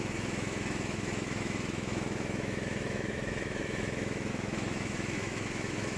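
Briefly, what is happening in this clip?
Ride-on lawn tractor's 12.5 hp engine running steadily.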